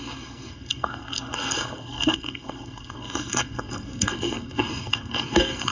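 Close-up chewing of a mouthful of salad, with wet crunching of leaves and irregular small clicks. One sharp, loud click comes near the end.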